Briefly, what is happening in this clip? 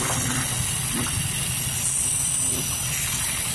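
Handheld electric concrete needle vibrator running steadily while compacting freshly poured concrete in a plinth beam: a high motor whine over a low hum, shifting a little in pitch now and then as the poker is worked in and out of the concrete.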